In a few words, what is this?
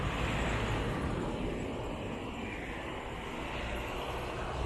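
engine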